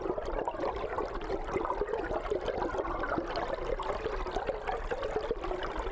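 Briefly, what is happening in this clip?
Underwater sound of the Skora river picked up by a hydrophone.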